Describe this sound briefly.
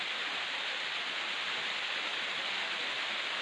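A small waterfall pouring through a narrow rock opening into a cave and splashing onto the rocks below: a steady, even rush of falling water.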